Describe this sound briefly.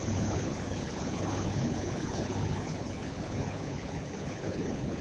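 High-speed rotary diecutter line for corrugated board running at production speed, with its conveyors carrying die-cut blanks to the stacker: a steady, dense mechanical clatter over a low hum.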